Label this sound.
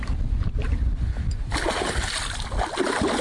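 fish splash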